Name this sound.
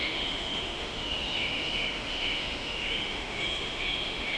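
birds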